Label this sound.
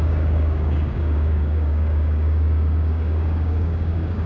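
vehicle engine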